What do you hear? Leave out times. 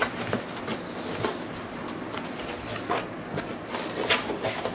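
Cardboard shipping box being opened by hand: flaps bent back and rubbing, and scissors cutting through the cardboard, making irregular rustles, scrapes and knocks.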